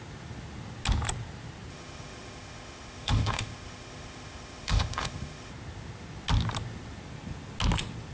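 Slow typing on a computer keyboard: five keystrokes about a second and a half apart, each a sharp click followed by one or two lighter ones as the key is pressed and released.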